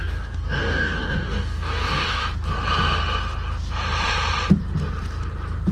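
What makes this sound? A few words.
breathing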